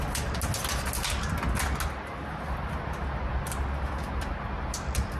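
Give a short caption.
Short, sharp clicks and scrapes in irregular clusters as a blade cuts into the bark of a jackfruit branch, taking off a ring of bark for an air layer. A steady low hum runs underneath.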